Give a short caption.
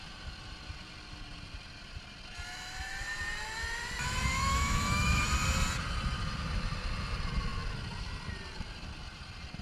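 Kuberg Ranger 14 kW electric motorbike under way.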